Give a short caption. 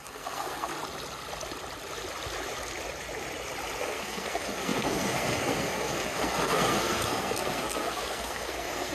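Small waves washing and gurgling against the rocks at the water's edge, rising and falling.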